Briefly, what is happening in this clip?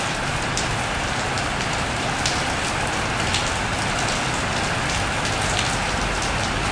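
Steady rain falling on an iron roof and wet paving, a continuous even hiss with scattered sharper drips.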